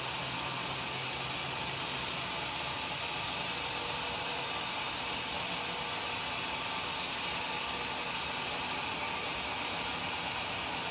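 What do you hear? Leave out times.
Homemade sawmill machinery running with a steady, even noise that never breaks off.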